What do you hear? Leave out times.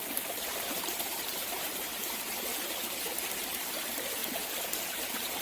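Rain-swollen mountain stream running over rocks: a steady, even rush of water that does not change.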